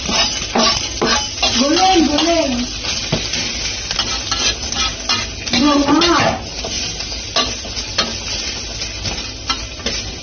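Sliced onion and garlic sizzling in hot oil in a wok while a metal spatula stirs them, scraping and tapping against the wok many times.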